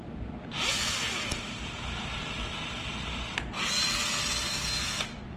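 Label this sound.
caulking gun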